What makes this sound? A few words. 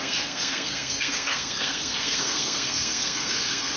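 water tap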